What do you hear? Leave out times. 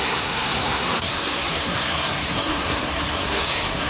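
Steady rain falling, a continuous even hiss.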